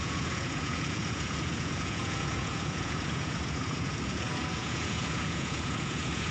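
Steady low rumble of a boat engine running, without a break.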